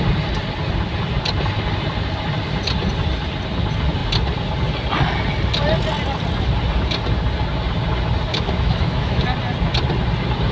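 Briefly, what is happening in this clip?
Steady road and tyre noise inside a Toyota Innova Crysta's cabin as it drives on a wet highway in rain.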